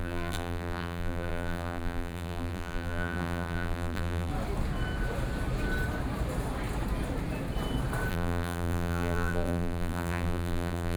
Taipei Main Station, Taiwan - soundwalk
walking out of the MRT station platform, Then to the railway counter
Binaural recordings, ( Proposal to turn up the volume )
Sony PCM D50+ Soundman OKM II
Zhongzheng District, Breeze Taipie Station, 台北車站(東三), 24 July, 15:24